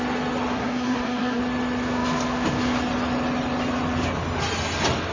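Parabolic rolling machine for leaf springs running with a steady hum and a held tone. The tone stops a little before the end and gives way to a lower hum. Near the end comes a burst of hiss, then a sharp metallic clank, the loudest sound.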